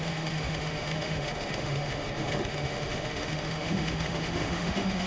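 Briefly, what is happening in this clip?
Juki DDL-8700 industrial lockstitch sewing machine driven by a Reliable SewQuiet 6000SM servo motor, running with the presser foot up and no oil, heard close at the synchronizer.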